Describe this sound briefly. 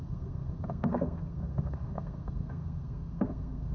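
Cardboard box being slit open with a knife and its flaps and contents handled: several sharp knocks and scrapes of cardboard.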